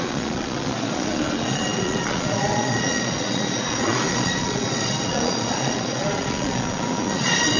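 Electric juicer motor running with a steady high-pitched whine of several tones, growing louder near the end.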